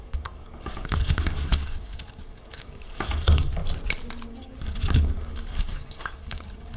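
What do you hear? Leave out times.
Carving knife cutting into hard black locust (Robinia pseudoacacia) wood.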